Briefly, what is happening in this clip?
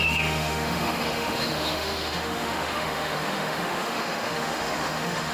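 River water running steadily over stones, with a few short, falling bird chirps.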